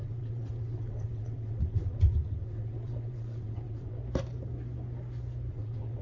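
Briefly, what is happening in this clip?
Kitchen items being handled over a steady low hum.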